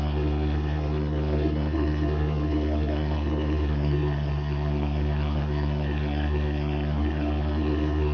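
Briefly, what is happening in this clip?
Mini excavator's diesel engine running steadily, its note shifting slightly a few times.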